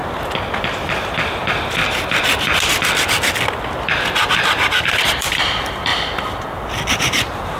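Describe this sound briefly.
Small hand saw cutting through a dead branch.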